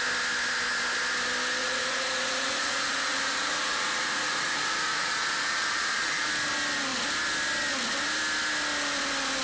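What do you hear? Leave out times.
Sport motorcycle engine running hard at speed, under heavy wind rush on the onboard camera.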